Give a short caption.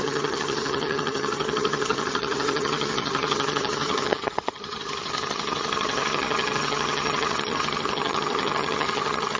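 Small live-steam horizontal mill engine running fast: a rapid, even clatter of exhaust beats and moving parts over a steady hum.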